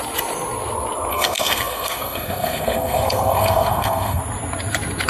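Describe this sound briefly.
Nylon chest rig being put on and fastened.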